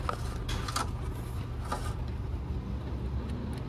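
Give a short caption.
A steady low engine rumble with scattered light clicks and taps.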